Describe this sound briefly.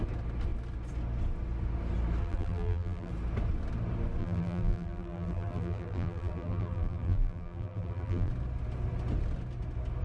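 Apron bus heard from inside its cabin as it drives across the airfield: a steady low engine and drivetrain drone, with scattered rattles and knocks from the cabin.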